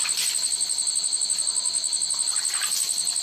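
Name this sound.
insects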